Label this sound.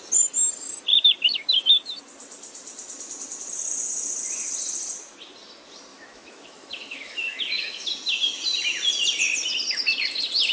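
birds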